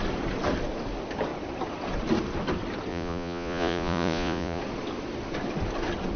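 Wind buffeting the microphone and water slapping against the hull of a small open boat on choppy water, with a few scattered light knocks.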